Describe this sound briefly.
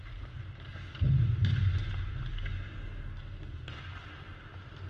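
Ice hockey practice: skate blades scraping the ice and sharp clicks of sticks striking pucks.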